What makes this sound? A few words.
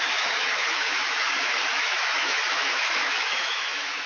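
applause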